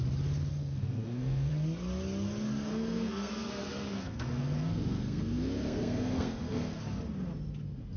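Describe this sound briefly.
Demolition derby car engine revving hard and easing off over and over.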